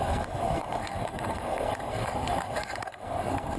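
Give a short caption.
Steady rolling and rushing noise of a mountain bike ridden on asphalt, picked up by a camera riding along on the bike or rider, with a few short dips in level.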